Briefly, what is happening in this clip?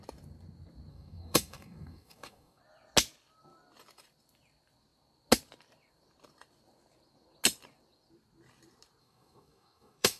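Hoe chopping into dry soil.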